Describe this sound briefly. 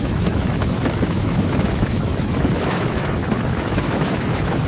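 Hurricane-force wind blowing in a loud, unbroken rush and buffeting the microphone, with many small crackles and knocks through it.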